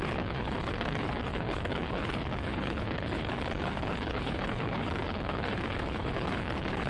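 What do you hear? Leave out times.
Loud, steady, distorted rushing noise of a Bixler 2 model plane's electric pusher motor, propeller and airflow in flight, picked up by the onboard FPV camera's microphone and sent over an analog video transmitter, which dulls the highs.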